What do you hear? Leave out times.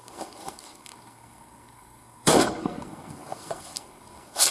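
Homemade reverse-cycle pump-action shotgun being worked.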